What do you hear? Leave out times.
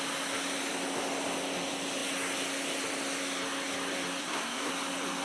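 Pressure washer running steadily, its motor humming under the hiss of the water jet spraying a muddy off-road tire.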